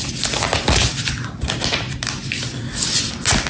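Tarot cards handled close to the microphone: a run of soft papery swishes and light clicks as the cards are shuffled and slid in the hand, with a sharper snap near the end as a card is pulled out.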